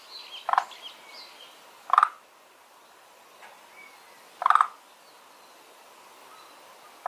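A frog calling from a garden pond: four short, rattling croaks spaced roughly two to three seconds apart, with faint bird chirps in the background.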